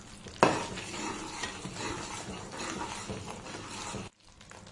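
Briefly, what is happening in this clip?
Spatula scraping and stirring a thick Mysore pak batter of gram flour, ghee and sugar syrup in a nonstick pan, the mixture sizzling and bubbling in hot ghee between bouts of stirring.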